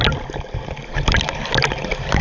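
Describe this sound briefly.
Sea water splashing and gurgling around a camera held at the water line as it dips under and comes back up, with many short, sharp splashes against it.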